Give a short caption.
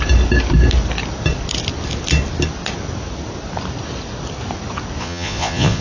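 A puppy crunching and chewing pieces of cucumber fed from the hand, in irregular bursts of crisp bites with short pauses between.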